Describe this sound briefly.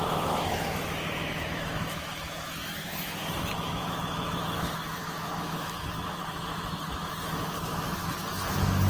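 Yellow school bus engine running at the curb, a steady low drone.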